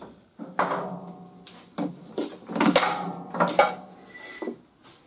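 Metal clanks and knocks from the tow chain and hook being handled, a run of several sharp strikes with brief ringing between about a half and four and a half seconds in.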